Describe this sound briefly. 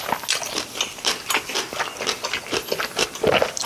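Close-miked chewing of a mouthful with crisp, rapid crunching: crunchy julienned radish salad and garlic eaten with grilled beef.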